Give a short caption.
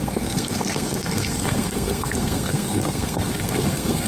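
Keema kachoris deep-frying in a wok of hot oil on medium flame: the oil bubbling and sizzling steadily, with scattered small pops and crackles.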